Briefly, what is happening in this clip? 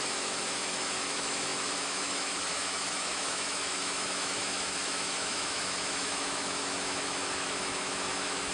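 AA4C AA-360RD touchless car wash machine spraying water at high pressure onto a car. The jets make a loud, steady hiss over a steady pump hum.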